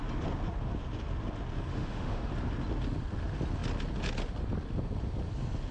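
Wind buffeting the microphone of a camera on a moving bicycle, a steady rushing noise, with a few brief faint ticks about four seconds in.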